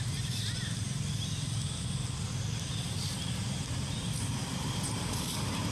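Outdoor ambience: a steady low rumble with faint scattered clicks and rustles.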